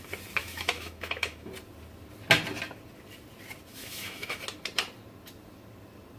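Paper sachets of vanilla sugar crinkling and tapping as they are shaken empty into a Thermomix bowl, in scattered light clicks, with one sharper knock about two and a half seconds in.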